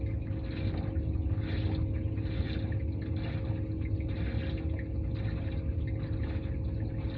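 Small waves lapping and splashing softly against the hull of a bass boat, over a steady low hum.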